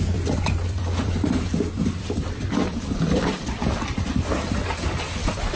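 Animals moving about, with scattered soft knocks and taps and short low sounds over a steady low hum.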